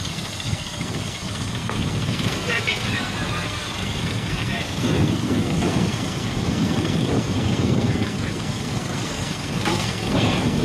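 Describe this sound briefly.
Wind rumbling on the microphone at an outdoor cricket ground.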